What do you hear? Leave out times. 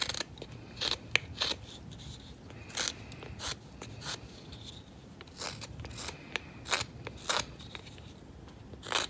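Carving knife whittling dry linden wood.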